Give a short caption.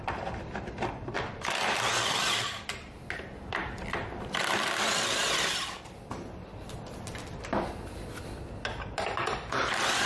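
Handheld power tool spinning out the 8 mm bolts that hold the intake pipe on a Ford Ranger diesel engine.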